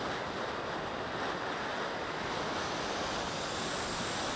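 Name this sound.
wind noise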